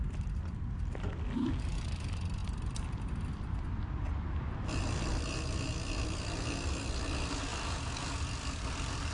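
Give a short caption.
Mountain bike riding by on asphalt, its tyres rolling and wind noise rumbling.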